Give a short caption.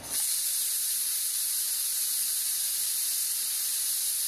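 Stovetop pressure cooker whistling: a lower rushing noise.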